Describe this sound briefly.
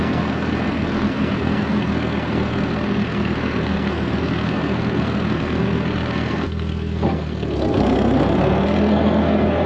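1948 Ford 8N tractor's four-cylinder engine running steadily, driving a PTO finish mower.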